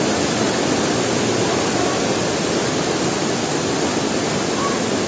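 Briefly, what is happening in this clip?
Waterfall: a steady, loud rush of falling water crashing down.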